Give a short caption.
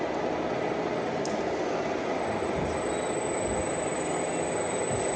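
Steady engine-like drone mixed with reverberant hall noise.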